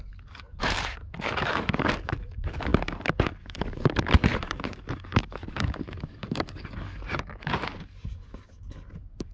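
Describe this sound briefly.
A plastic food packet crinkling and rustling as it is handled and torn open, in irregular runs of sharp crackles.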